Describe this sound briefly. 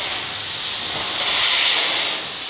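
Harzer Schmalspurbahn steam locomotive 99 7247-2, a metre-gauge 2-10-2 tank engine, pulling away with its cylinder drain cocks open. Steam hisses.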